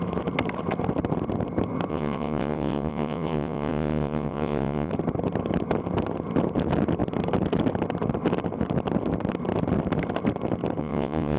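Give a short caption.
Steady rush of wind and tyre noise from a bicycle descending fast on asphalt.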